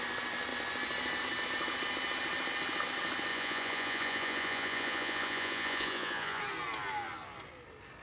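Electric stand mixer running steadily as it beats cake batter, then switched off about six seconds in, its motor whine falling in pitch as it winds down.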